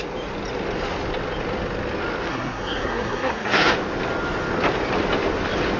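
Off-road vehicle driving on a rock trail: a steady running noise with light clicks and rattles, and a short loud hiss about three and a half seconds in.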